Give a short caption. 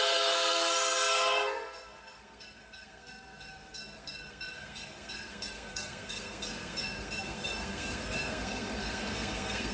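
Diesel locomotive's multi-note air horn blowing the grade-crossing signal, long, long, short, long.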